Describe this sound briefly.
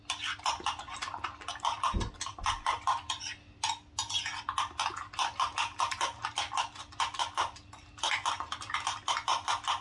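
Metal fork whisking eggs in a ceramic bowl.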